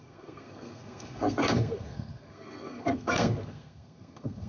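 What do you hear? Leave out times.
Slide hammer bolted to a Toyota RAV4's front wheel hub.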